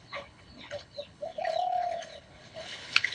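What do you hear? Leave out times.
Birds calling.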